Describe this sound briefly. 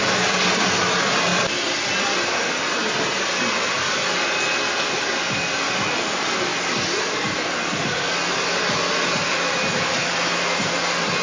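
Handheld salon hair dryer blowing steadily while drying hair.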